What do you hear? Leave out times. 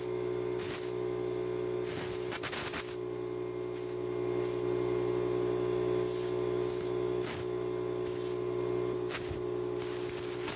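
Small air compressor running steadily with a constant hum, while a blow gun lets off many short, irregular blasts of compressed air, a few held longer, blowing dust out of worm-eaten wood.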